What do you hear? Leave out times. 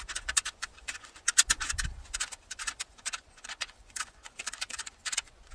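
Scattered clicks, clinks and knocks of metal frame parts being handled and fitted together by hand as a saw stand's leg frame is assembled, with a few heavier thumps as pieces are set down.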